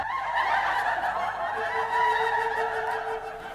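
Several men cheering and laughing, with long drawn-out shouts that waver in pitch.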